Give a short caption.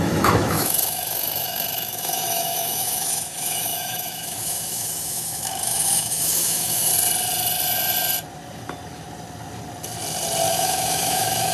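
Wood lathe running while a hand chisel cuts and scrapes a spinning wooden pot blank, giving a steady scraping hiss of wood being turned.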